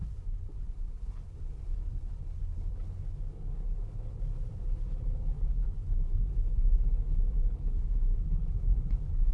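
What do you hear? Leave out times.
Car driving at low speed, heard from inside the cabin: a steady low rumble of engine and road noise.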